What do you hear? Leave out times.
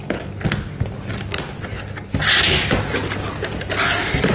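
Cardboard box being opened by hand: scattered taps and clicks on the cardboard and packing tape.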